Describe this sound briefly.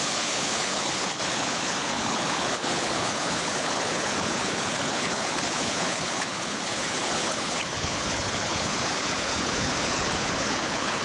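Ocean surf breaking and washing up the beach.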